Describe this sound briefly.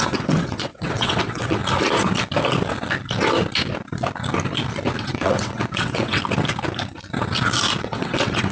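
Two people eating panta bhat, rice soaked in water, by hand: chewing and mouth noises come in irregular short strokes, with no talk.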